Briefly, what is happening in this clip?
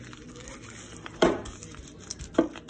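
Gloved hand rubbing minced garlic over raw salmon fillets on a metal baking sheet: faint wet rubbing and rustling, broken by a few sharp knocks.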